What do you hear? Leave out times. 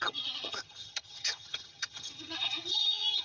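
Goats bleating.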